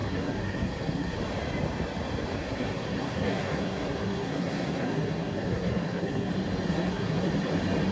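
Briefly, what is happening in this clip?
Diesel freight train passing close by.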